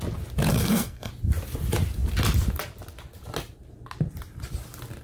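Scissors cutting and tearing through clear plastic wrap on a cardboard box: several scratchy, crinkling strokes, strongest in the first three seconds and fainter after.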